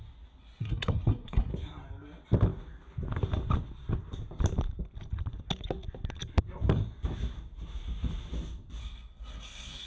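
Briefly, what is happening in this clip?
A scouring pad with gritty borax powder being scrubbed hard across the ribbed plastic floor and wall of a large tank, in irregular rough strokes with knocks and thumps.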